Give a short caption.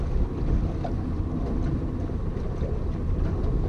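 Outboard motor running steadily at trolling speed, with wind noise on the microphone.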